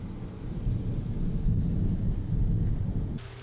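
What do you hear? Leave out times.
A cricket chirping in an even, repeated rhythm over a low rumble of thunder with rain.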